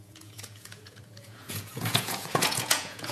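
Cardboard sheet rustling and scraping as it is handled and lifted off a steel welding table, with a quick run of small clicks and knocks starting a little under two seconds in.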